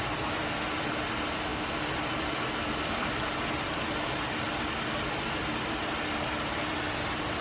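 Steady room hum and hiss with a faint constant low tone, unchanging throughout.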